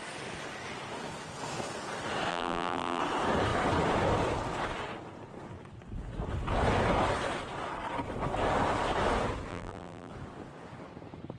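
Skis scraping and sliding over hard-packed snow, a rushing noise that swells in two long surges as the skier turns, with wind buffeting the microphone.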